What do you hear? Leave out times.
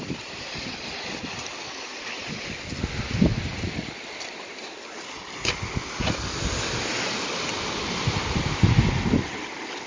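Wind gusting against the microphone in uneven rumbling buffets, over a soft, swelling wash of sea surf.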